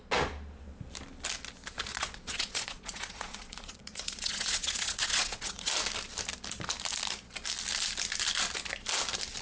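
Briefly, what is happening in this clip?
Football trading card box being opened and foil card packs handled and torn open: cardboard flaps and wrappers crinkling and tearing.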